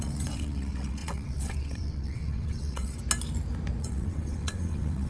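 A metal spoon and the cat's feeding clinking against a ceramic plate: about six sharp separate clinks, the loudest about three seconds in, over a steady low hum.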